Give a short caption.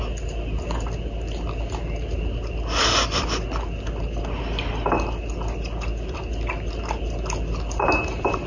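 A dog chewing and crunching its food: a long run of small quick crunching clicks.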